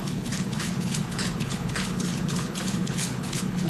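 Hair-colour brush stroking dye onto a section of hair laid on foil: a run of short, soft scratchy strokes, a few a second.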